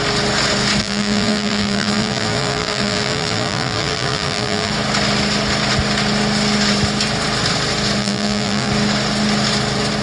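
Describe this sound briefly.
Billy Goat DL1801 truck-mounted debris loader running steadily.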